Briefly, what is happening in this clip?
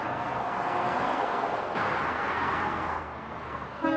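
Lorries passing at speed on a main road, their tyres and engines making a rush that swells and fades with each vehicle. Lorry horns sound in several blasts, some long and some as quick repeated toots, the way drivers greet roadside spotters.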